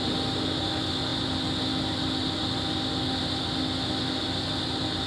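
Steady mechanical drone with a constant low hum and a hiss, the air handling of an indoor pool room.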